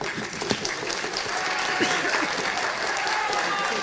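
An audience applauding, many hands clapping, with several voices talking and calling out over it.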